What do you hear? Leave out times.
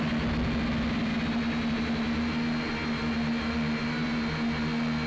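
Syma X5C quadcopter's small motors and propellers buzzing loudly, heard through the drone's own onboard camera.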